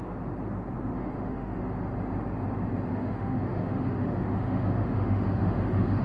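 Class 43 HST power car 43169 approaching a station platform, its diesel engine drone growing steadily louder as it comes closer.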